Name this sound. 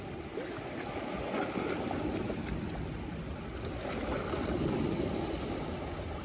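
waves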